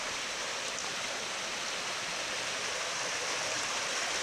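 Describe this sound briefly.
Bandy Creek's shallow water running over rocks and small riffles.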